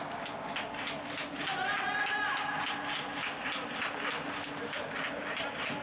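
Scattered hand clapping, a few sharp claps a second, mixed with a few shouts from players and spectators, celebrating a goal.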